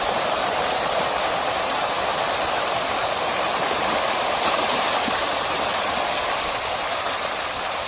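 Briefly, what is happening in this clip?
Steady rushing splash of a large school of mullet thrashing at the surface in shallow water along the shore, a continuous rain-like hiss of many small splashes.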